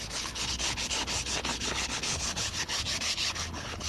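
An abrasive pad is rubbed by hand in quick back-and-forth strokes, several a second, over the steel exhaust pipe of a BMW R1200C. It is scouring off surface rust and flaking paint before the pipe is repainted.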